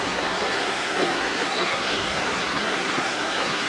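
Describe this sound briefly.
Steady rushing of a small mountain creek running over shallow riffles and rocks.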